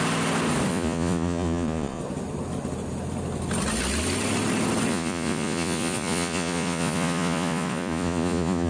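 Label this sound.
truck engine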